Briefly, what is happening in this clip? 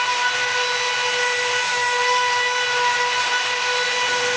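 Makita trim router on a CNC machine running at a steady high-pitched whine as its bit carves a 14 mm deep cut through MDF board, with a constant hiss of cutting under the tone.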